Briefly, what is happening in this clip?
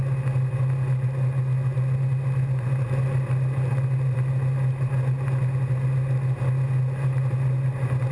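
Wakesurf boat's inboard engine running at a steady speed, a constant low drone, over the wash of the wake.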